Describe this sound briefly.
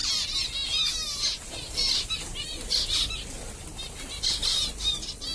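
A flock of zebra finches giving many short, high chirping calls in quick runs, with wings fluttering as the birds fly about the aviary. The birds are frightened by a person inside the cage.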